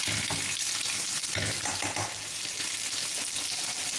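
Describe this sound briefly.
Bubble and squeak potato cakes and an egg sizzling in hot vegetable oil in a frying pan, with a few sharp clicks.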